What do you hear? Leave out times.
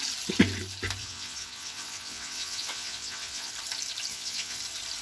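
Masala-coated crabs sizzling and crackling steadily in a pan of hot oil as they are dropped in to deep-fry.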